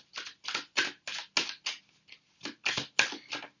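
A quick, fairly even run of light clicks or taps, about five a second.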